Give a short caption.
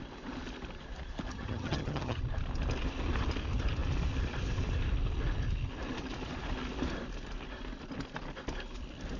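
Mountain bike rolling fast over dirt, roots and rock slabs: continuous tyre and trail noise with the bike rattling and knocking over the bumps, under a low rumble.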